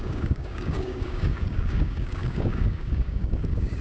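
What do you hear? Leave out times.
Wind buffeting a GoPro's microphone on a descending mountain bike, over a steady low rumble and jolting from the tyres rolling over dirt and gravel.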